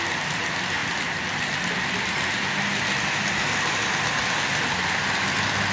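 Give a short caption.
HO-scale Stewart Hobbies diesel locomotives and their trains running close by on a model layout: a steady rush of small metal wheels rolling on rail, with a faint motor hum.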